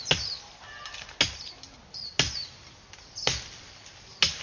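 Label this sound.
machete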